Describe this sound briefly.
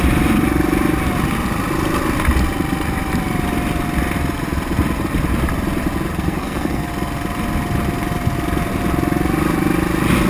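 Suzuki DR200's single-cylinder four-stroke engine running at low speed over a rough dirt track, its note rising and falling with the throttle over a constant low rumble from the bumpy ride.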